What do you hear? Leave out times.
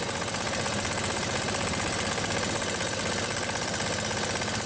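Long-tail boat engine running steadily at speed, with a fast, knocking low throb under a broad hiss of wind and spray.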